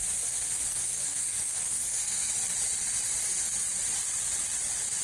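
Strips of pork belly sizzling on a hot grill grate: a steady, high hiss of fat frying.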